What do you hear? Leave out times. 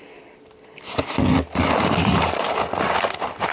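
Crinkling of a plastic stand-up snack pouch as it is handled and turned over in the hands. It comes in irregular rustling bouts.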